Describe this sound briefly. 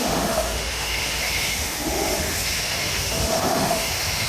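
Pressure washer jet spraying water against a car's sill and wheel, rinsing off snow foam.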